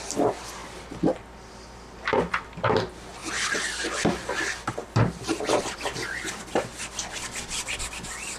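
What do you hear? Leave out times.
Paper and craft materials being handled on a work table: short stretches of rubbing and rustling, with scattered light taps and clicks.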